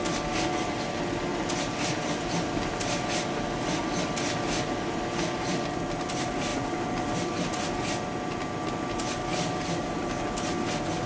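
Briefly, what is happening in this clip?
Hanwha DECAN F2 SMT pick-and-place machine running: a steady machine hum with a couple of held whining tones, and rapid sharp clicks from the moving placement head.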